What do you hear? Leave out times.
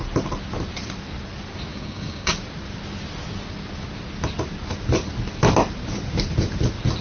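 Small, sharp, irregular clicks and taps of tools and plastic parts while a Samsung Galaxy Tab A tablet is being worked on.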